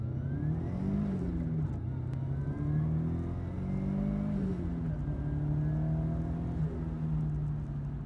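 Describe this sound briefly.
Nissan SR20DET turbocharged four-cylinder in an R32 Skyline GTS-t, heard from inside the cabin, pulling hard from a standing start.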